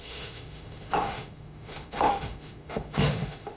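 A kitchen knife chopping vegetables on a wooden cutting board: three sharp chops about a second apart, the last one the heaviest.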